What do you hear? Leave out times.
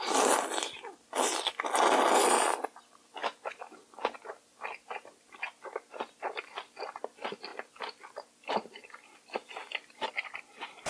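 Close-miked chewing and biting of raw seafood from a bowl of mulhoe (cold spicy raw-fish soup), a rapid run of small crisp clicks.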